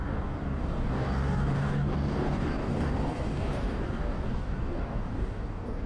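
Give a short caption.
Road traffic on a city street.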